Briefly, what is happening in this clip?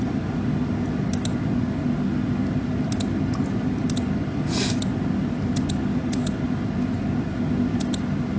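Computer mouse clicking: scattered single clicks and quick runs of two or three, over a steady low hum.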